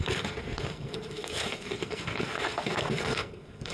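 Padded mailing envelopes and plastic packaging crinkling and crackling as parcels are cut open with scissors and handled, with a run of sharp crackles.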